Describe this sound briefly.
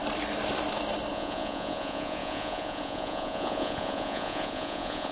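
AL-KO Robolinho 822W robotic lawn mower running as it mows.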